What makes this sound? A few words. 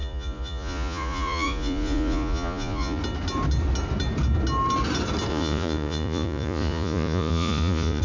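train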